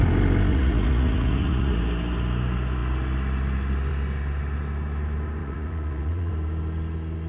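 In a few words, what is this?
engine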